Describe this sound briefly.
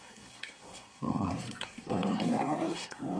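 Cairn terriers, a puppy and its mother, growling as they tussle in play.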